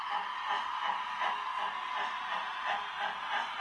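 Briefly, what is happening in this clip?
Sound decoder of a model GWR Grange class 4-6-0 steam locomotive playing an even beat of steam exhaust chuffs as it runs.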